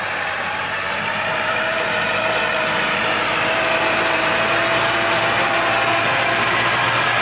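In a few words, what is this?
tractor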